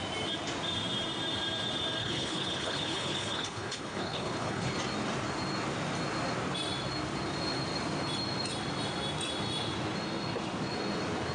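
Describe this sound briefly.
Roadside traffic noise, steady throughout.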